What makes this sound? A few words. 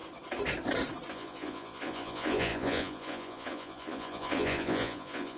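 hit-and-miss engine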